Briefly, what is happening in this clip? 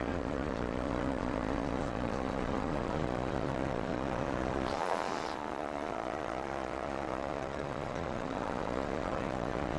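Small propeller-driven aircraft engine running steadily, heard from on board, its note dipping and rising briefly a few times as the throttle changes.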